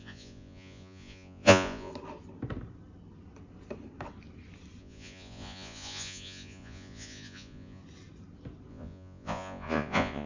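Kitchenware clinking against a glass dish on a countertop: one sharp clink about one and a half seconds in, a few lighter taps, then a quick run of clinks near the end.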